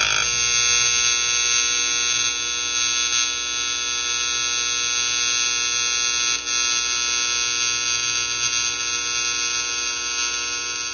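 AC TIG welding arc on aluminum exhaust tubing: a steady electric buzz that starts suddenly and stops about twelve seconds later.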